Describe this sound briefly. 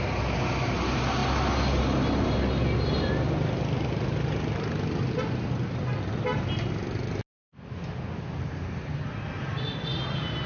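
Street traffic.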